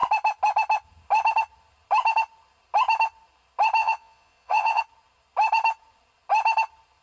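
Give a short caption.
Barbet calling.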